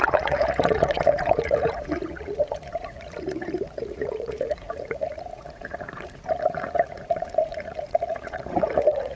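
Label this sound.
water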